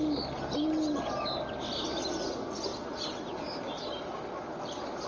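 Domestic pigeons cooing: two short coos, each rising and falling, in the first second or so. Faint high chirps of small birds follow.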